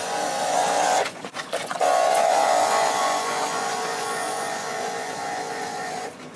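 FlowZone Cyclone battery-powered backpack sprayer's pump motor running with a steady whine. It cuts out for under a second about a second in, then starts again louder and runs until it stops suddenly near the end.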